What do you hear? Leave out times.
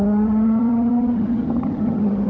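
Honda CBR650 inline-four motorcycle engine pulling under acceleration, its note rising steadily.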